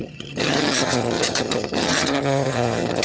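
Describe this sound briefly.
Audi A4 B9 with an Armytrix turbo-back valvetronic exhaust, revved in a dozen or so quick blips, each falling back with loud pops and crackles from the exhaust.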